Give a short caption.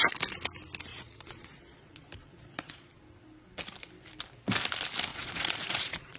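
Foil trading-card pack wrapper being torn open and crinkled, with cards handled, in irregular bursts of rustling separated by quieter pauses.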